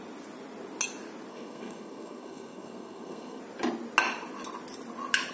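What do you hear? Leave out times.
Metal spoon clinking against a plate and a nonstick pan while dosa filling is spooned out: a few scattered clinks.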